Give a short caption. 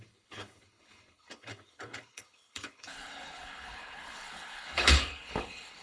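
Handling noise of tools being picked up and moved: scattered clicks and light knocks.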